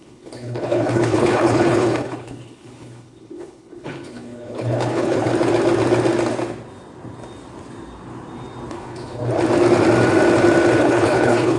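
Singer domestic sewing machine stitching in three runs of about two to three seconds each, stopping briefly between runs.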